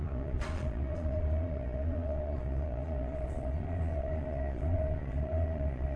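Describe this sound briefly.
CRH high-speed train carriage heard from inside while running at speed.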